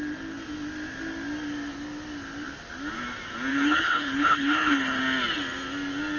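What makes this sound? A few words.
mountain bike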